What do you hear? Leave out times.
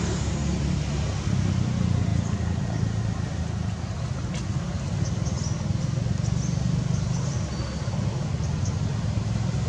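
Steady outdoor background noise with a low rumble.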